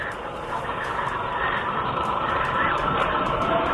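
Motorcycle riding along a road: steady engine and wind noise, creeping slightly louder.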